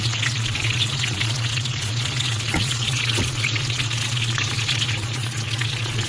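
Chicken meatballs frying in oil in a cast-iron skillet: a steady sizzle with many small crackles, and one sharper tick about two and a half seconds in. A steady low hum runs underneath.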